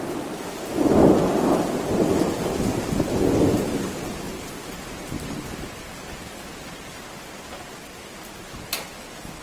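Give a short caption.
Thunder rolling during a sudden downpour, over the steady hiss of rain.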